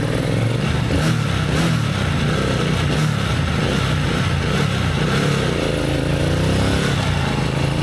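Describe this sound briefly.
Triumph Speed Twin 1200's parallel-twin engine heard from onboard while riding. Several times it accelerates, its pitch rising, and in between it drops back off the throttle.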